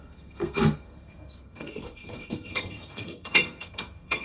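A string of sharp clinks and taps, some with a brief ringing edge, begins about two seconds in and is loudest near three and a half seconds. It is hard ceramic knocking against a hard surface: a white porcelain sink being shifted against the wall while it is held in place for marking.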